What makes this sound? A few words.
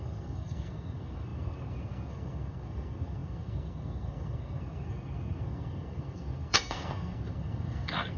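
air rifle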